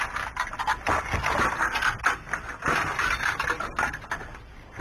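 Irregular clanks and rattles of a DVD player's sheet-metal casing and loose parts being handled and pried apart.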